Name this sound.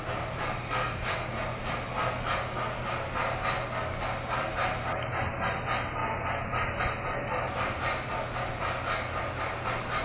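model train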